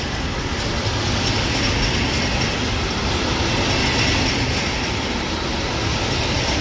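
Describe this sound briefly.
Freight train passing close by, hauled by an electric locomotive.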